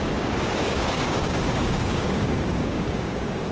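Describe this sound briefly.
Ocean surf.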